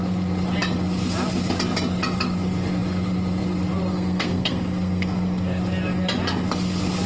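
Stir-frying in a black iron wok over a gas flame: food sizzling while a metal spatula and spoon clank against the wok about a dozen times, irregularly, over a steady low hum.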